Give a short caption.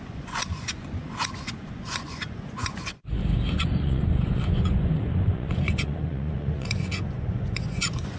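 Kitchen knife cutting onion on a wooden cutting board.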